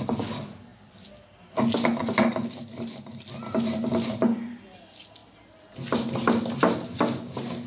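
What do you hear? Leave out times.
Cylindrical grinding stone (nora) rubbed back and forth on a flat stone slab (shil), grinding garlic, onion and green chilli into a paste.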